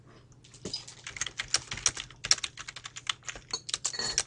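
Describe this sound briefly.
Bursts of typing on a computer keyboard: quick runs of clicks with pauses between them, over a faint steady low hum.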